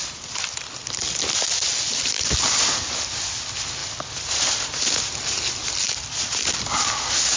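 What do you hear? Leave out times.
A hand rummaging and pulling through dense grass littered with small plastic fragments, rustling and tearing the blades. It comes in irregular bursts, with a few sharp snaps.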